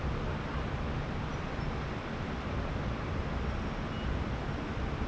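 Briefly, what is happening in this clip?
Steady, even city traffic noise from the streets below, a continuous blended wash with no single vehicle standing out.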